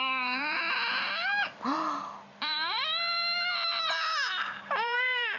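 A baby crying: long wails whose pitch climbs and falls, breaking into a run of short, arched cries near the end.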